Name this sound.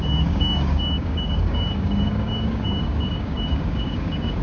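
reversing beeper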